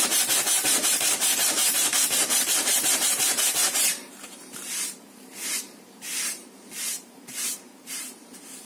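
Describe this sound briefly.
Sandpaper, held in a cloth, rubbed quickly back and forth over the wooden planking of a model ship hull.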